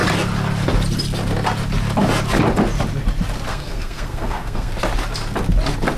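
Irregular knocks, scrapes and plastic rustling as a heavy shrink-wrapped machine on a wheeled base is shifted and lowered off a pickup truck's bed, over a steady low hum.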